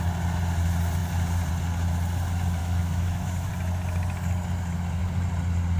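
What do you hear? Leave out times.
Kubota DC70 combine harvester's diesel engine running hard while it cuts rice, a steady low drone that slowly fades as the machine moves away.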